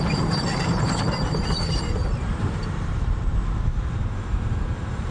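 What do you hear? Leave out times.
Heavy diesel earthmoving machinery running: a Cat D6T crawler bulldozer, and after it a Cat articulated dump truck on the move. There is a steady low engine rumble throughout.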